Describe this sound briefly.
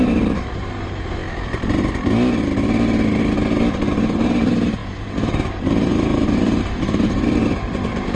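Vintage off-road motorcycle engine being ridden hard on a trail, revving up and falling back over and over as the throttle opens and shuts.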